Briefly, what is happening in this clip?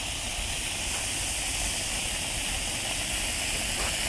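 Ground fountain firework (Supreme Fireworks Trolls Tulip flower pot) spraying sparks with a steady hiss.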